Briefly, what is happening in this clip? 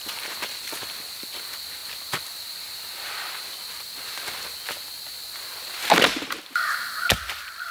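Logs and branches being handled and dropped into place for a shelter wall, with footsteps in dry leaf litter: a series of sharp wooden knocks and thuds.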